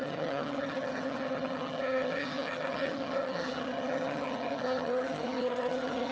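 A 15 hp outboard motor on a small racing boat running flat out: a steady, high-pitched engine drone that sags slightly in pitch in the second half.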